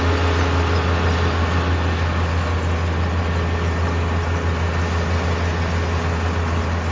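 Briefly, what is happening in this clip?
Kubota DR472 combine harvester's 72-horsepower diesel engine and machinery running steadily: a constant low hum with a few steady higher tones above it.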